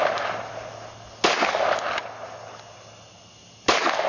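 9mm Glock 17L pistol firing: two shots about two and a half seconds apart, each ringing out with a long echoing tail. The first comes in over the fading echo of a shot fired just before.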